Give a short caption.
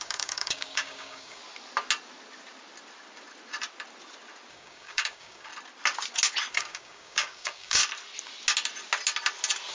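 Metallic clicks, taps and rattles from an antique Millers Falls two-speed hand drill being handled, its gears turned and its parts oiled.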